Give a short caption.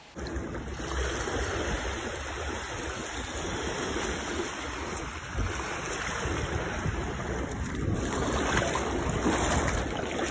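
Ocean surf washing onto a beach, a steady rush of water, with wind buffeting the microphone in a low rumble.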